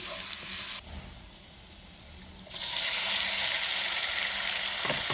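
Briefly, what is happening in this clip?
Squid and shrimp sizzling in hot oil in a wok, stirred with a wooden spatula that scrapes and knocks against the pan.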